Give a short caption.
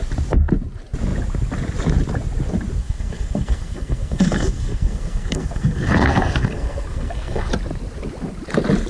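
Wind buffeting the microphone and water slapping against the hull of a small drifting boat, with scattered knocks and clicks throughout.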